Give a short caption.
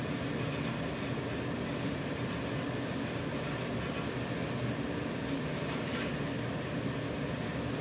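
Automatic disposable (dental) mask-making machine running steadily, a continuous even mechanical noise.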